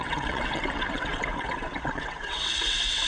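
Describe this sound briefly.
A diver breathing through a scuba regulator underwater.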